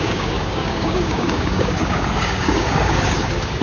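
Steady splashing and lapping of shallow pool water as children wade and swim, with a low rumble underneath.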